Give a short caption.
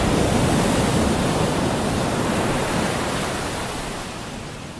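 Small sea waves breaking and washing up onto a sandy beach.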